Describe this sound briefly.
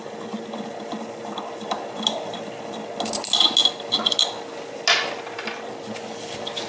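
Scattered clicks, clinks and knocks of a 1.6 HDi EGR valve being handled: the black plastic actuator being worked loose from the metal valve body and its small screws set down on the bench.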